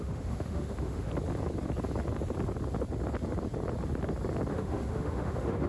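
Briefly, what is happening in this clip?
Wind buffeting the microphone aboard a moving ferry, a steady low rumble over the drone of the ship running underway.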